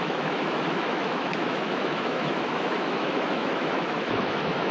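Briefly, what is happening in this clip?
Shallow, rocky river flowing over stones: a steady rush of moving water.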